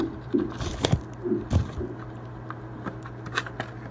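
Handling noise: scattered clicks and crinkles from bubble wrap packaging right against the microphone, over a steady low hum.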